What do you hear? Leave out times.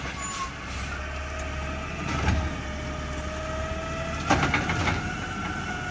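Peterbilt 320 CNG side-loader garbage truck running as it drives and pulls up, its engine and whine rising and falling in pitch.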